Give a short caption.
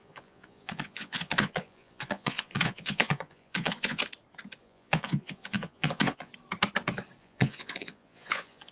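Typing on a computer keyboard.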